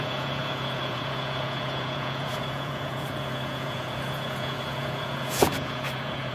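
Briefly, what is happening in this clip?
Diesel semi-truck engine idling steadily.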